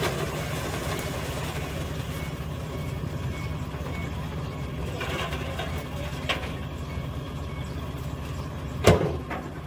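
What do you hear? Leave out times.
Heavy diesel dump truck engines running steadily while a truck tips and unloads stone and soil.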